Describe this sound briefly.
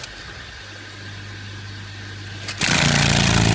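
A Hercules beetle beating its wings while held by its horn.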